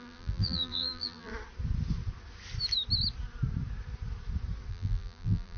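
Honeybees buzzing as foragers fly in and out at a hive entrance. There are irregular low rumbles throughout, and two short high warbling chirps about a second and two seconds in.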